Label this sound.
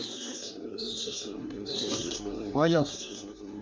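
bird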